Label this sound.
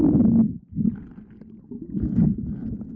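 underwater water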